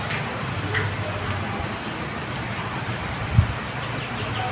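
Classroom room tone: a steady low hum with faint short high chirps about once a second, and a single knock about three and a half seconds in.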